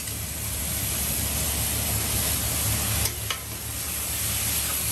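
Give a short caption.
Noodles stir-frying in a wok: sizzling and the scrape of a metal ladle turning them in the pan, over the steady low roar of the gas wok burner.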